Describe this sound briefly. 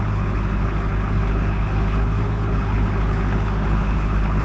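International 100E crawler loader's diesel engine running under the operator's throttle.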